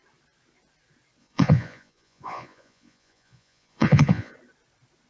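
Two short clicking knocks close to the microphone, about two and a half seconds apart, with a fainter tap between them, from handling the computer at the desk.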